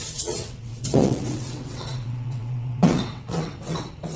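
Styrofoam and cardboard packing being handled and pulled from a shipping box: rustling and scraping, with a sharp knock about a second in, another about three seconds in and a few lighter knocks after it, over a low steady hum.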